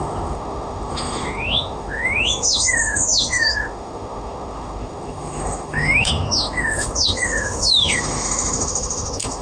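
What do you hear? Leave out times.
Songbirds calling: repeated short, high chirps and downward-sweeping whistles, over a steady low background hiss.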